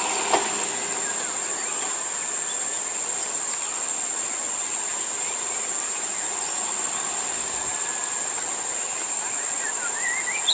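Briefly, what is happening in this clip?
Steady high-pitched drone of insects in the forest.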